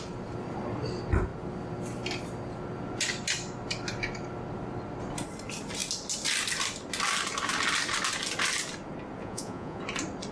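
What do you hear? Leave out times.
Plastic bag of bread flour crinkling and rustling in bursts as it is handled, opened and tipped to pour flour into a bowl.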